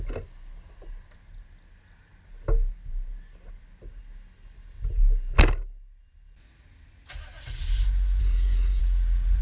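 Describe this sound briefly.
Car engine and road noise picked up by a camera mounted on the car itself.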